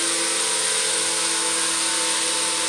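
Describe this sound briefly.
Brushless motors and propellers of a small 4-inch quadcopter on a 3D-printed frame spinning up and hovering: a steady whine over a lower hum, starting abruptly as it takes off.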